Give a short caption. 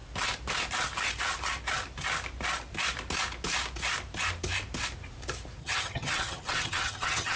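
Paintbrush bristles scrubbing back and forth over paper, spreading a thick layer of glue mixed with glitter.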